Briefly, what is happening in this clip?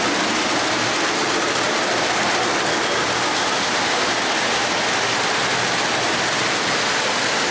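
O-gauge model trains rolling on three-rail track: a steady metallic rushing rumble of many small wheels on the rails.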